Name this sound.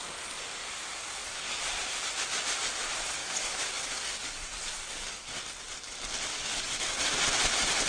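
pouring grain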